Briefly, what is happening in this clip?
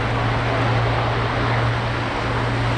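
Airbus A400M Atlas's four turboprops with eight-bladed propellers running at takeoff power through the takeoff and climb-out: a steady low propeller drone over a loud rushing roar.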